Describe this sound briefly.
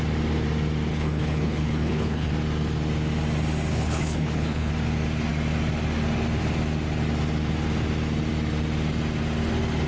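A small single-engine piston airplane's engine and propeller droning steadily in flight, heard loud from inside the cabin. The pitch stays even throughout.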